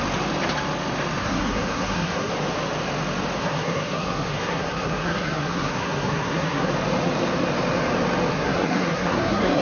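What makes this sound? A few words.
backhoe loader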